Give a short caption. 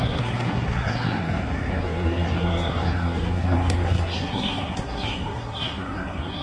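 Birds calling repeatedly.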